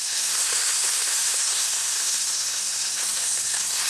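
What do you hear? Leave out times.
Beef tenderloin steak and garlic cloves sizzling loudly in oil in a frying pan.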